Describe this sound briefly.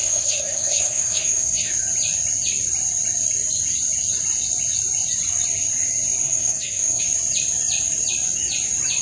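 Steady high-pitched insect drone, with wild birds calling over it.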